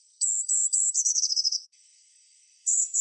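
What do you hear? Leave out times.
Songbirds singing in woodland.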